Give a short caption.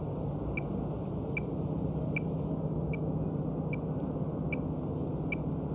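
Radio-tracking receiver picking up a wolf's radio collar.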